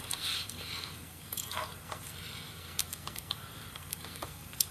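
Small screwdriver working the screws out of a MacBook Pro's logic board: light, irregular metallic clicks and taps of the bit and screws, over a steady low hum.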